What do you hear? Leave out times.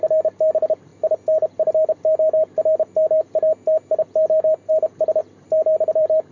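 Morse code keyed by hand on a homemade 3D-printed single-lever paddle and heard as the transceiver's CW sidetone: one steady mid-pitched beep switched rapidly on and off in dots and dashes.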